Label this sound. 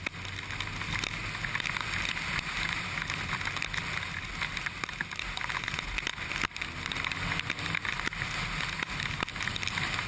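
motorcycle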